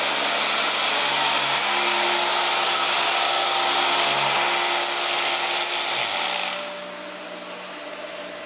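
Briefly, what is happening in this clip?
Hand-held electric floor edger sanding hardwood flooring along the baseboard: a loud, steady motor with a rough sanding hiss.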